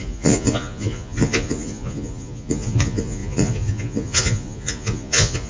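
Small screwdriver working a screw inside the base of a compact fluorescent bulb: faint, irregular clicks and scrapes, the two loudest about four and five seconds in.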